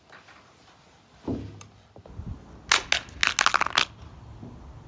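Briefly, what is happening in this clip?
An iPhone 5 thrown from an upstairs window hitting a concrete driveway.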